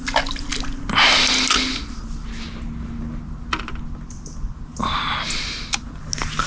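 Scattered sharp clicks and short rustles of fishing tackle being handled, over a faint steady low hum.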